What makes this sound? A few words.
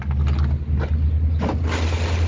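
plastic bag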